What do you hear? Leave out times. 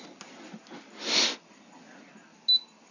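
Hot-air rework station being set to 100 degrees: four short button clicks, each with a brief high beep, and two short hissing bursts in between.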